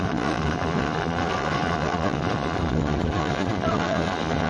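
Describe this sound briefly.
Military helicopter hovering, its rotor and engine making a steady drone.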